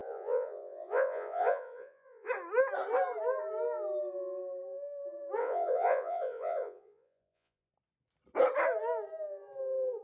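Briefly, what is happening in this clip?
Two Alaskan Malamutes howling together, their voices overlapping and wavering up and down in pitch.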